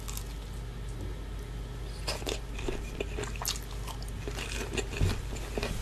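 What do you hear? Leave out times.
Close-miked eating sounds of cheese tteokbokki and fried snacks: chewing and biting with sharp mouth clicks and occasional crunches.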